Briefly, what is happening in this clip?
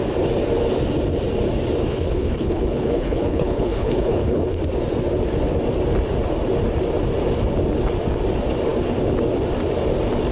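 Steady wind and tyre rumble from a road bike riding at about 30 km/h, heard through an action camera's microphone.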